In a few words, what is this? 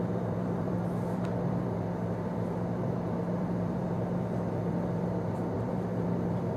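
hum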